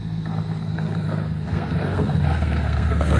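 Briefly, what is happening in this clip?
Nissan 370Z's 3.7-litre V6 through a Flashark catback exhaust, driving toward and past.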